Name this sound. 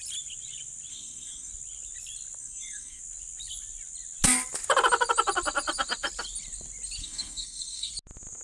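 air rifle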